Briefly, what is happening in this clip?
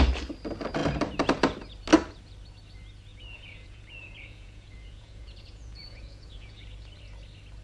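A few wooden knocks and clatters of falling boards and debris.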